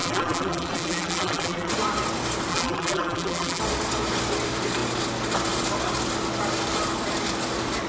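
Electric arc welding on a steel dump truck bed: the arc gives a steady crackling sizzle that does not break, with a low steady hum beneath it.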